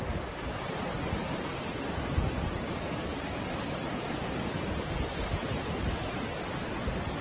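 Steady rush of whitewater rapids on Strömmen churning below a stone bridge, a continuous even roar of fast-flowing water.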